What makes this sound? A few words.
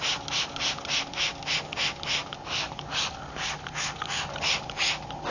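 spray bottle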